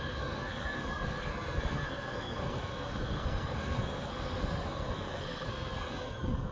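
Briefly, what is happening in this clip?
A freight train hauled by a BR186 electric locomotive running past with a long rake of car-transporter wagons. The wheels and wagons make a steady rolling noise under a sustained high-pitched wheel squeal.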